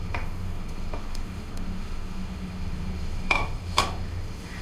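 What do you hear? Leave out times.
Wooden spatula knocking and scraping against a plastic bowl and a nonstick kadhai as dry besan flour is tipped into the pan: a few sharp taps spread through.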